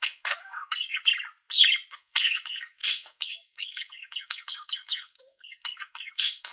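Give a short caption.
Budgerigars chattering: a running soft warble broken by frequent short, sharp chirps and squawks.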